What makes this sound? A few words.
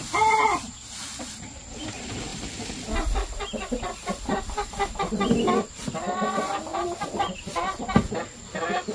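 chicken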